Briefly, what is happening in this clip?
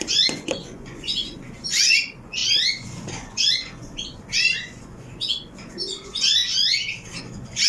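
Canaries chirping: short, high, downward-sliding chirps repeated in quick irregular clusters.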